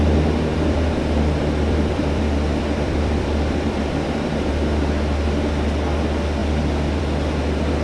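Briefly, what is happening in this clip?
Fokker 50 turboprop engine and propeller running at taxi power, heard from inside the cabin beside the engine.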